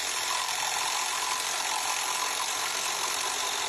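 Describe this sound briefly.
Cordless impact driver running steadily under load as a Diablo step drill bit cuts through a steel pipe.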